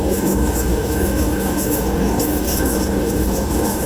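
Salt rubbed between the fingers and sprinkled over chicken pot pie filling: faint, quick scratchy rustles, over a steady faint hum.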